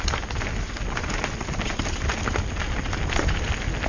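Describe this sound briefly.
Mountain bike riding fast down rocky singletrack: a dense low rumble with tyres crunching over stones and the bike rattling in quick, irregular knocks.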